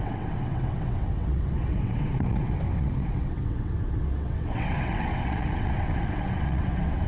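Steady low room rumble with a soft hiss that fades out just after the start and returns about four and a half seconds in, and a single sharp click about two seconds in.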